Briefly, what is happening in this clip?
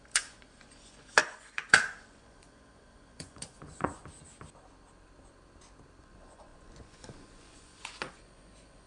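Hands handling glass jars and a small label.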